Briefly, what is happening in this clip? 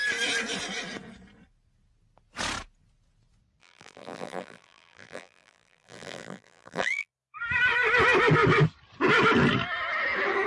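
Horse neighing.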